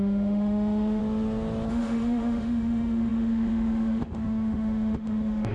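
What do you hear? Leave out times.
Mitsubishi Eclipse GSX's turbocharged 4G63 four-cylinder engine heard from inside the cabin while cruising on the freeway.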